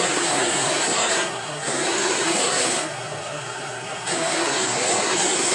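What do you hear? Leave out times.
Buffing machine running steadily with a constant hum, its spinning felt wheels hissing as they buff the dyed finish of a briar pipe. The hiss drops out briefly several times while the hum carries on.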